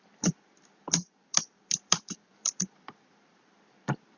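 Computer keyboard keys being tapped: about a dozen short, irregular clicks, with a pause of about a second before the last one.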